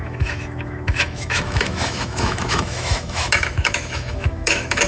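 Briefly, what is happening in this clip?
Light metal clicks and clinks, irregular and in small clusters, as the parts of a Top Fuel dragster clutch pack are handled and fitted together.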